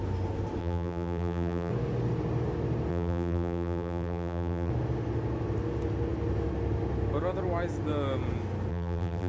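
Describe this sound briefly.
Mercedes-Benz O530 Citaro city bus running under way, heard from inside the passenger cabin: a steady drone from its OM906hLA six-cylinder diesel and driveline.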